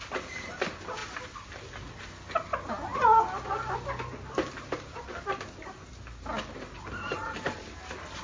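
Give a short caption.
Vietnamese Ác hens (white, black-boned silkie-type chickens) clucking with short calls.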